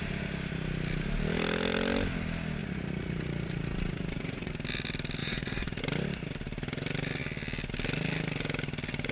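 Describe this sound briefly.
Dirt bike engine being ridden on a dirt track, its pitch rising and falling as the throttle opens and closes.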